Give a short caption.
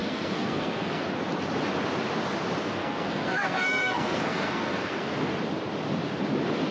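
Ocean surf breaking and washing up a sandy beach, a steady rushing noise.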